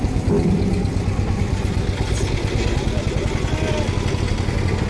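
Ferry engine running with a steady, fast throb.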